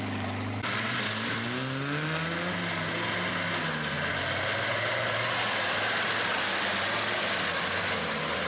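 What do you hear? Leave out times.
Tractor engines working through a muddy course, the engine note rising and falling as the throttle is worked.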